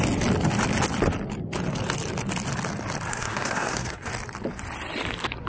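Thin plastic bag crinkling and rustling while being handled around a boxed camera, a run of many small crackles.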